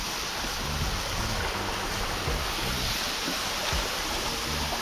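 Shallow stream rushing steadily over rocks close by, with an uneven low rumble of wind on the microphone.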